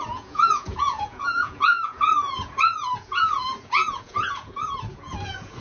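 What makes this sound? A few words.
puppy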